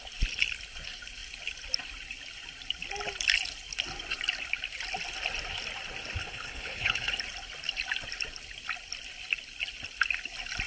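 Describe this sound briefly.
Underwater water noise picked up by a submerged camera: steady rushing and bubbling.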